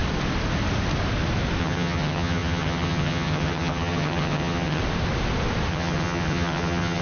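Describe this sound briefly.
Loud, steady rush of a mountain stream swollen with snowmelt, pouring down a waterfall over rock slabs close to the microphone.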